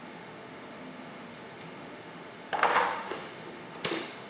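Metal hand tools clinking as they are handled: a short clatter about two and a half seconds in, then a single sharp clink about a second later.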